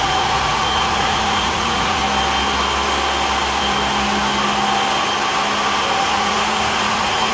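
Sugatec industrial grain-and-flour suction machine running, vacuuming spilled cornmeal off a concrete floor through a hose and floor nozzle. It makes a loud, steady rush of air with a constant whine on top.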